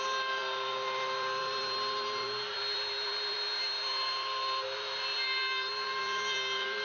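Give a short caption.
Trim router with a flush-trim bit running steadily, cutting the overhanging top plate of an acoustic guitar body flush with its sides.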